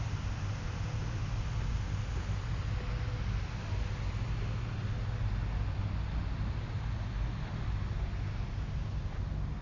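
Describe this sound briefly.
Park fountain's water jets splashing in a steady rushing hiss, over a constant low rumble.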